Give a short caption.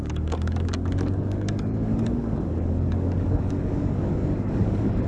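Yamaha motorcycle engine running at road speed under steady wind rush.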